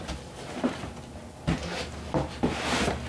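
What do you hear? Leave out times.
Cardboard scraping and knocking as an inner box is worked up out of a tall cardboard shipping carton: a string of irregular knocks and rubs, about eight in all.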